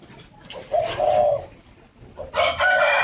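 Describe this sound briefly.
Spotted doves cooing again and again, short low coos in phrases: the breeding call a male gives to urge the hen to lay. Four or five louder, higher-pitched calls from other birds break in.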